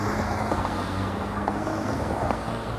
Trams, cars, traffic light clicks
Junction where traffic slaps over the tram rails, trams roar past and traffic lights click in their daily rhythm.